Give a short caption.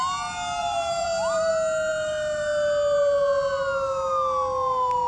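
Fire apparatus sirens wailing.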